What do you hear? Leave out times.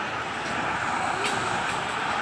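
Steady noise of freeway traffic passing close by.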